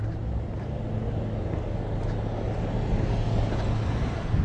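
Outdoor street ambience: a steady low rumble with a wash of noise that swells about three to four seconds in.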